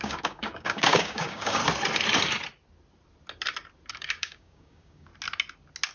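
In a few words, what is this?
toy siren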